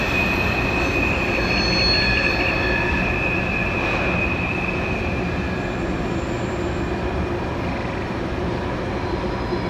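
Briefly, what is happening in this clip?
Tail end of a CSX manifest freight train rolling away, its steel wheels squealing in several steady high pitches that come and go over the low rumble of the cars. The sound fades as the train recedes.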